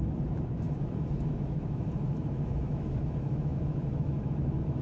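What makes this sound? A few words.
car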